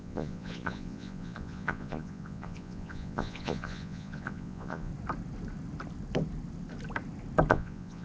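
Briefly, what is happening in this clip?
Small waves lapping and slapping against a fishing kayak's hull over a steady low rumble, with irregular light knocks and clicks.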